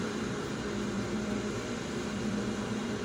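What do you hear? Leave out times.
Steady machine hum with a low droning tone, unchanging throughout.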